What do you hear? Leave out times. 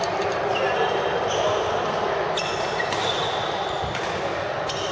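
Badminton rackets striking a shuttlecock in a doubles rally, a run of sharp clicks at irregular intervals, with short shoe squeaks on the court surface, echoing in a large hall.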